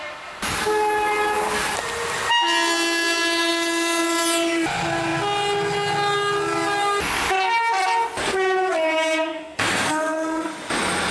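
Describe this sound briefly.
A run of British train horns sounding, one blast after another, mostly two-tone horns stepping between a high and a low note. The horns of several different trains follow each other with abrupt cuts from one to the next.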